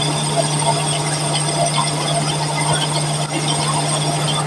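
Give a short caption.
Abrasive cup wheel of a motor-driven grinder resurfacing the face of a spinning semi-truck flywheel: a steady motor hum under a thin high grinding whine.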